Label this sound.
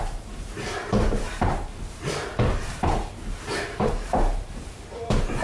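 footsteps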